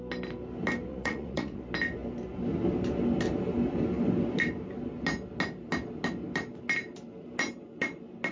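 Blacksmith's hand hammer striking a hot 1075 steel knife bar held in tongs on an anvil: sharp ringing blows at about three a second. The blows stop for a couple of seconds about two seconds in, then start again and keep a steady rhythm.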